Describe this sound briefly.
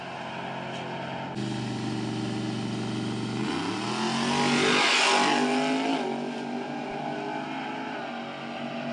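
Race car engines accelerating hard, the engine note sweeping up in pitch, with two loud passes.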